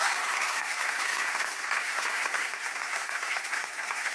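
Audience applauding: dense, steady clapping from a full house that eases off slightly toward the end.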